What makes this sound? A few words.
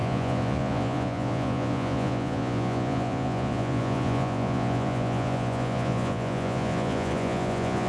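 combine engine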